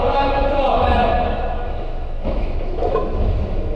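Indistinct voices echoing in a large gym hall, loudest in the first second and a half, then quieter.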